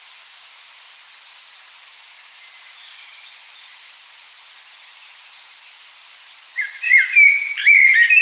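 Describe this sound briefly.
A songbird singing outdoors.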